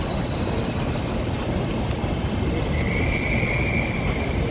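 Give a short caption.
Steady low rumble of trains running through a large railway station.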